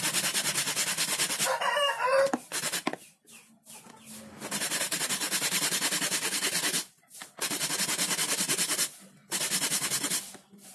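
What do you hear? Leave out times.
Fresh coconut being grated on a stainless steel box grater: a steady run of rasping strokes, broken by a few short pauses.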